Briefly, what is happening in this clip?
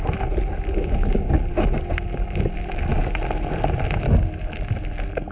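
Underwater scuffling recorded through an underwater camera as a diver's gloved hands dig under a rock ledge and drag out a crayfish, churning up sand: a deep rumble with dense crackling and knocking.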